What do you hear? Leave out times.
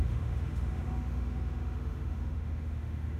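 Dennis Trident double-decker bus heard from inside the upper deck while under way.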